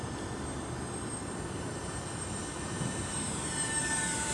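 Twin electric ducted fans of a GWS Me-262 RC model jet whining in flight over a steady rushing noise; near the end the whine grows clearer and slides down in pitch as the model passes low and close.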